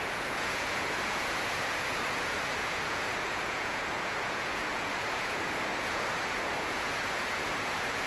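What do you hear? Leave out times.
Loud, steady rush of airflow and motor noise through the onboard action camera's microphone on a Mini Talon RC plane in flight, with no distinct motor tone standing out.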